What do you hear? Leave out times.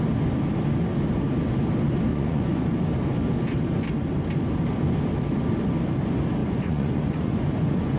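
Airliner cabin roar in flight, steady and loud, with creaking and clicking from somewhere in the cabin during mild turbulence.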